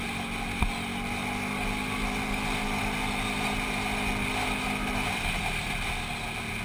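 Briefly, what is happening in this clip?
ATV engine running under way, its pitch dipping and climbing with the throttle, over a steady hiss of wind and road noise.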